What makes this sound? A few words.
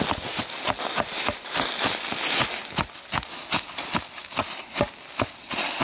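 footsteps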